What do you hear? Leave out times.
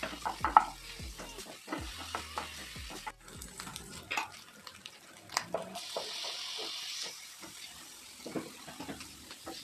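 Prawns and chopped onion sizzling in a non-stick frying pan while a wooden spatula stirs them, scraping and knocking against the pan many times.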